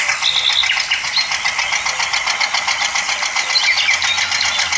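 Small electric motor and plastic gearbox of a toy tractor running under load as it hauls a tanker trailer through mud, a fast, even clatter.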